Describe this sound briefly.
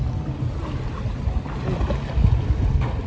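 Wind rumbling on the phone microphone, with faint splashing from a swimmer in an outdoor pool.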